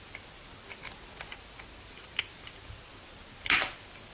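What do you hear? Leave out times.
Light, irregular plastic clicks and taps from handling a small mobile phone and its parts.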